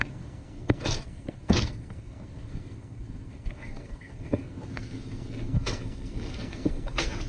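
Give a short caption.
Steel-tube weight bench being handled and lifted toward a cargo van, with several sharp metal clanks and knocks spread through, over a steady low rumble.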